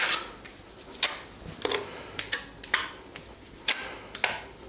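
A trowel spreading stove-laying mortar onto a red brick: about a dozen short scrapes and taps at irregular intervals as the mortar is buttered on.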